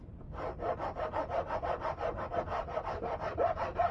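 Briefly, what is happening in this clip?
Hand-sanding the edge of a thin plywood piece: fast, scratchy back-and-forth strokes in two long spells, with a few shorter bursts and one sharp knock between them.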